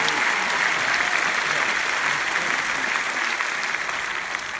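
Large arena crowd applauding, a dense steady clatter of clapping that slowly dies down near the end.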